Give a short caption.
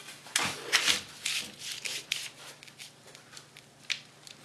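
A long wooden batten knocking and rubbing against a paper-covered wall as it is lifted and held in place: irregular knocks, scrapes and paper rustles.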